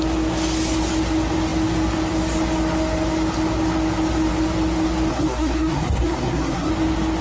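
Wind rumbling on a phone's microphone, over a steady hum.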